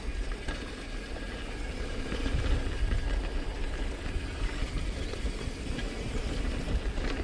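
Mountain bike descending a packed-dirt trail at speed: tyres rolling over the dirt, the bike rattling, and heavy wind buffeting on the camera microphone.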